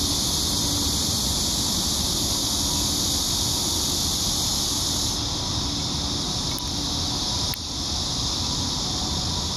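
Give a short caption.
Steady high-pitched insect drone.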